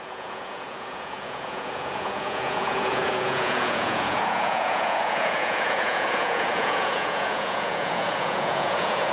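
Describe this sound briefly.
Container freight train passing close.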